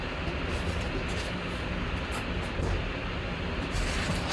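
A cardboard box being lifted off a stack of boxes: one sharp knock about three seconds in, over a low steady hiss.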